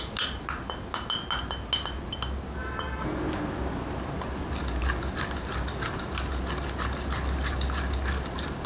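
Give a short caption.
Wire whisk beating mashed banana and yogurt in a glass mixing bowl.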